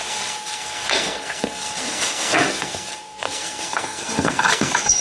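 Wooden maigiri pump fire drill working: its spindle grinds in a charred socket of a wooden hearth board, with wooden knocks about a second and two and a half seconds in and a quick run of clicks and rattles near the end.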